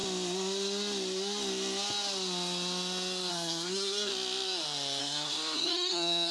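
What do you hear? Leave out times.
Stihl MS 362 two-stroke chainsaw with a Rapid Duro carbide chain, cutting through a crib of acacia (black locust) logs.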